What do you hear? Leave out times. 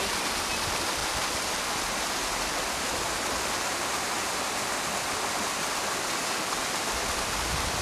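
Small mountain stream cascading over rock ledges as a waterfall: a steady, even rush of falling water.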